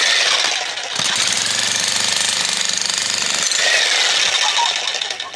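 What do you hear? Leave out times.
Xtreme Power 2200-watt electric demolition hammer (jackhammer) with a chisel bit hammering into concrete, a rapid steady pounding.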